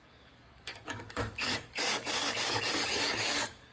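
Socket ratchet clicking in a quick run of short strokes for about two seconds, starting about a second in, as a 5/8 socket drives in a bolt that is not wanting to go in.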